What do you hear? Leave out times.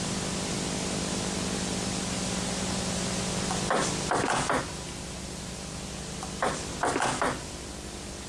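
Celluloid table tennis ball clicking off rubber-faced bats and the tabletop in three short exchanges of about four hits each, over a steady tape hiss and low hum.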